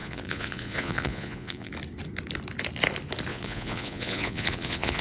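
Wrapper of a 1984 Donruss Action All-Stars baseball card pack crinkling and tearing as it is worked open by hand, an uneven run of small crackles and rips.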